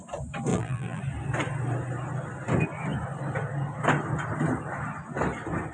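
Passenger train carriage rolling slowly out of a station, heard from inside: a steady low rumble sets in about half a second in, with several separate knocks, likely from the wheels and couplings.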